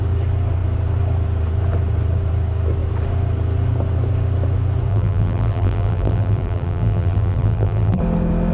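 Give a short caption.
Side-by-side UTV's engine running steadily under way, a loud, even, low drone.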